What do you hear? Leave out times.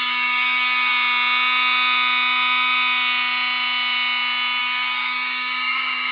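O.S. .28 two-stroke glow engine of a 1980 GMP Cricket RC helicopter running steadily in flight, a high, even buzz.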